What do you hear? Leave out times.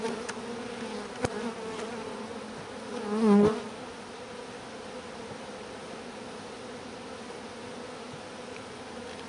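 Honey bees buzzing steadily at the hive entrance, a continuous hum. A few short wooden knocks and scrapes come as a wooden entrance reducer is fitted into the hive opening.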